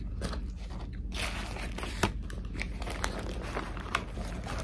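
Paper sandwich wrapper crinkling and rustling in scattered crackles and sharp little clicks as hands squeeze and fold it around a large sandwich, close to the microphone.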